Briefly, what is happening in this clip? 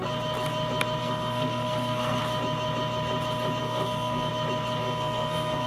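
Epson R2000 inkjet printer running.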